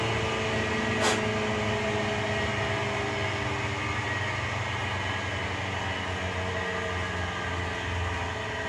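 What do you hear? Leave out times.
Electric Cramer grain mill running steadily, grinding grain into fine meal: a continuous motor hum with a faint whine over a hiss of grinding.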